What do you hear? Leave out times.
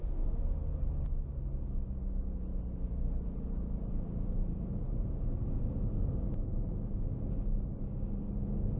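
Car engine under hard driving, heard from inside the cabin over steady road and wind noise.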